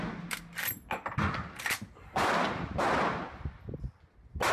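Gunshots at a firing range: two loud reports about two seconds apart, each with a short echoing tail, with smaller clicks and knocks between them.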